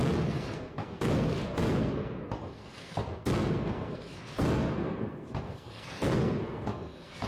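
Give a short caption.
108-shot firework battery firing its tubes in quick succession.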